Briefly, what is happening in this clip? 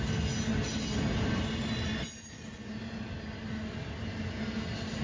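Double-stack intermodal freight cars rolling past at trackside: a continuous loud rumble of steel wheels on rail, with high-pitched wheel squeals coming and going.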